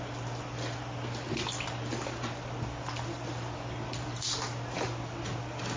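Slime being squeezed and kneaded by hand: wet squishing with a scatter of sharp sticky pops and clicks, the loudest a little past halfway.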